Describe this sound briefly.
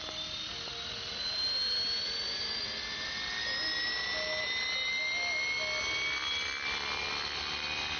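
Electric FlyWing FW450 RC helicopter spooling up.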